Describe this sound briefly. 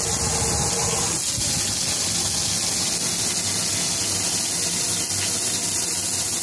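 Water spraying steadily onto a fiberglass boat deck, a continuous rush with splashing.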